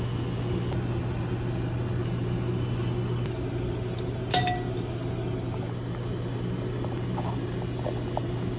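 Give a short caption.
Steady low hum and rumble from the stovetop while a pan of water boils.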